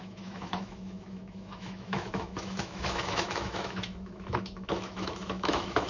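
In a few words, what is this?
paper rustling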